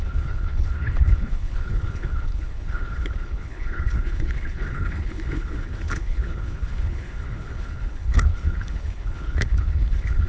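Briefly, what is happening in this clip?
Underwater ambience picked up by a submerged camera.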